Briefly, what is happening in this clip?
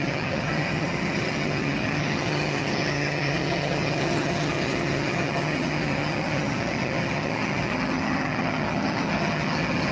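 Kobelco hydraulic excavator's diesel engine running steadily under load while it works.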